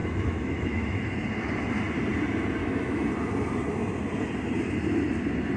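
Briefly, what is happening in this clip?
Double-stack intermodal freight cars rolling past: a steady rumble of steel wheels on rail, with brief high squeals now and then.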